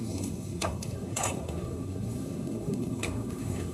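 Pork sizzling on a charcoal grill, a steady crackling hiss broken by a few sharp clicks of the metal tongs and popping fat.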